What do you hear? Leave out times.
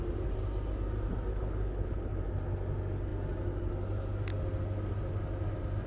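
Boat motor running steadily under way, a continuous drone with a low rumble.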